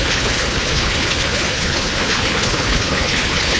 Berlin Bürknerstr., backyard window - Hinterhof / backyard ambience /w thunderstorm
11:25 Berlin Bürknerstr., backyard window, short early autumn thunderstorm and rain
(remote microphone: AOM5024HDR | RasPi Zero /w IQAudio Zero | 4G modem
Berlin, Germany, 29 September